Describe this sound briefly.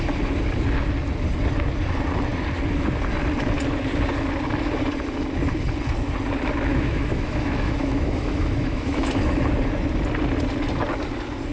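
Steady rush of wind on the handlebar-mounted camera's microphone, mixed with the rumble and hum of a KHS 7500 enduro mountain bike's knobby tyres rolling fast down a dirt singletrack, with a few light clicks and rattles.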